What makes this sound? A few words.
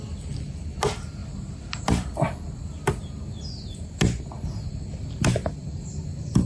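shovel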